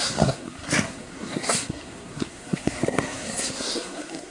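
Pugs play-fighting with bitey face: a quick run of short, sharp mouth snaps and breathy huffs, the loudest a little under three seconds in.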